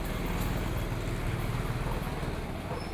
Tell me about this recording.
Walking through the market in the building, Binaural recordings, Zoom H4n+ Soundman OKM II